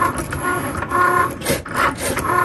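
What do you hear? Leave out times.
Cricut Maker cutting machine doing a test cut on cardstock: its motors run steadily with frequent irregular ticks as the blade carriage moves over the mat.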